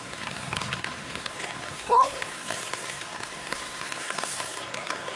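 Light rain falling steadily, a fine hiss full of small crackles. A little under halfway through, one short, loud chirp that rises and falls.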